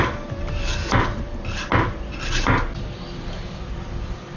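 Kitchen knife slicing a zucchini and striking a wooden cutting board four times, roughly a second apart.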